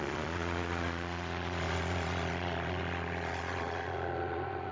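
Polini Thor 250 single-cylinder two-stroke paramotor engine on a Kangook KX1 trike, running steadily with its propeller; the sound drops a little near the end.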